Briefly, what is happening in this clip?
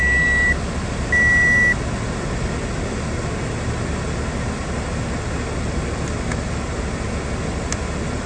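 A click.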